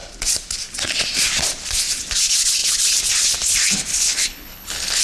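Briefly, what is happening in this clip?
Latex surgical gloves being pulled onto the hands and worked over the fingers, the rubber rubbing and stretching. It comes as irregular bursts of high-pitched rustling with sharp clicks scattered through.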